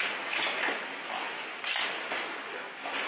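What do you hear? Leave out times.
Camera shutter clicks: a few sharp clicks.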